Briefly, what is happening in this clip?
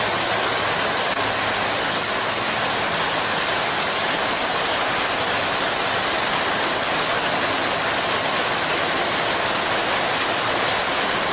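Heavy rain falling steadily on palm leaves, an even hiss with no breaks.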